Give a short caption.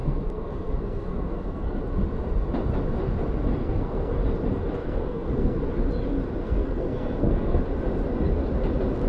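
R62A subway car pulling out and accelerating.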